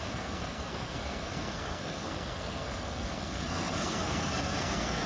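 Steady rushing roar of a large waterfall. It becomes louder and brighter about three and a half seconds in.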